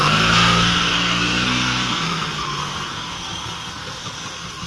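Kinetic Marvel scooter's freshly reassembled two-stroke engine pulling away as it is ridden off. The engine is loudest for the first couple of seconds, then fades as the scooter moves off down the lane.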